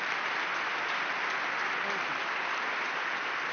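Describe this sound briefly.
A large audience giving a standing ovation.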